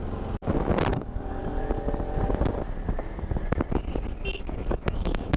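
Bajaj Pulsar RS200's single-cylinder engine running under way, mixed with wind noise on the moving bike. A run of sharp clicks comes in the second half.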